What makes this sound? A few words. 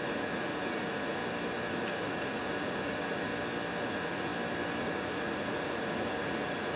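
lighter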